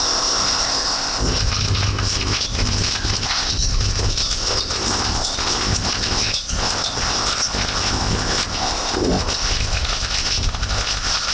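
Twin-shaft industrial shredder's toothed cutter shafts tearing up bicycles: dense crunching, snapping and clanking of metal frames, wheels and spokes over a low machine rumble. The rumble gets heavier about one and a half seconds in, and there is a brief lull a little past the middle.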